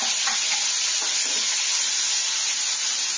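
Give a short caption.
Chopped tomatoes and chillies sizzling loudly and steadily in hot oil in a steel kadai, with a ladle stirring and scraping the pan now and then.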